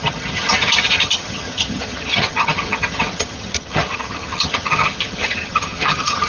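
Irregular faint clicks and ticks of a small screwdriver turning out screws from a graphics card's backplate, with the screws being lifted out.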